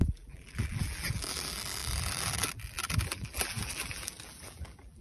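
Wind rumbling in gusts on the phone's microphone, with rustling and a few sharp clicks from hands moving through the sea kale plants.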